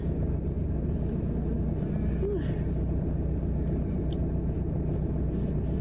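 Steady low rumble of a car's engine idling, heard from inside the cabin.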